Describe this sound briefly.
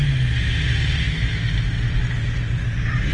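Snowmobile engine running at low speed.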